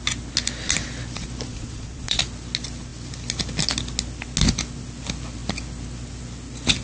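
Irregular small clicks and taps of a tool and metal clips against a KWA MK IV airsoft pistol slide as the gas-chamber housing is worked loose.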